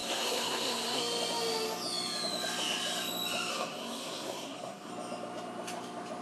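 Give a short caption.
Steady mechanical hum of an aquarium's filter or air pump, with several constant tones.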